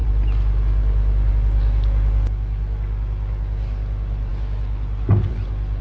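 Steady low hum and room noise from the assembly hall's microphone feed, with two short knocks near the end.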